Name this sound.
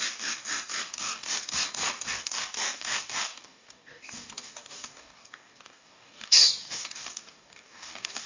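spray bottle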